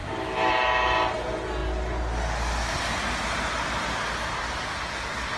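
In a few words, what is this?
train horn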